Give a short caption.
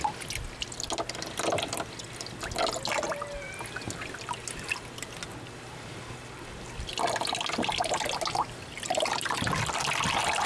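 Wet clothes pressed through a hand-cranked laundry wringer.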